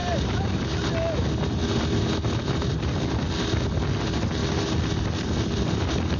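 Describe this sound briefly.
Tow boat's engine running steadily at speed, a constant hum under heavy wind buffeting on the microphone and the rush of the wake.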